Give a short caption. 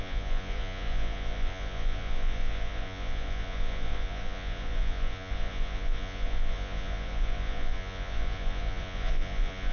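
Heavy lorry's diesel engine idling steadily, with a few sharp clicks over the hum.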